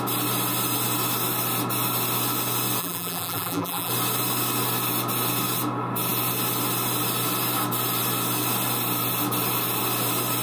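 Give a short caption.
Gravity-feed paint spray gun spraying orange enamel.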